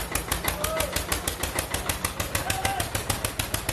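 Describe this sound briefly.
Vintage Steyr tractor's diesel engine chugging with a rapid, even beat as it drives off.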